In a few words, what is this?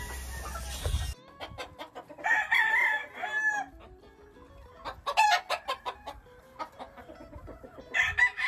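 rooster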